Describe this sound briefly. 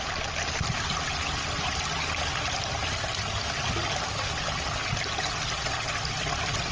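Shallow river running and trickling over rocks, a steady hiss of water.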